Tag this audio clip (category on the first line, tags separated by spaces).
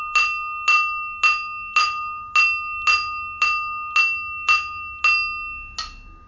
Sound effects > Other
applause cling clinging FR-AV2 glass individual indoor NT5 person Rode single solo-crowd stemware Tascam wine-glass XY